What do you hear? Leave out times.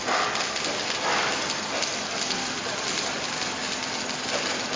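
Steady industrial machine noise from a metal-working workshop: a constant hum under a loud hiss.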